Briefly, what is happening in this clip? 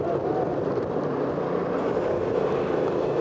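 Steady rushing noise of a bicycle ride on a city street, as picked up by a camera mounted on the moving bike: air moving past the microphone and tyres rolling on the pavement, with city traffic behind it.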